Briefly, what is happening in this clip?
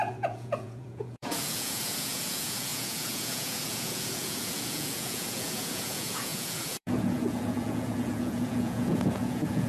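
A few short high squeaks.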